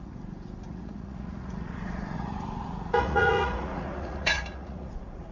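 Air hissing faintly from a leak at an old puncture repair in a motorcycle's rear tyre, over a low rumble. About three seconds in a vehicle horn toots once, briefly, the loudest sound, and a sharp knock follows about a second later.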